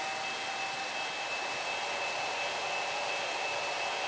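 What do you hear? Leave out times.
O-gauge three-rail model trains rolling along the track: a steady rolling rumble of metal wheels on rail with a whine from the locomotive motors and gears.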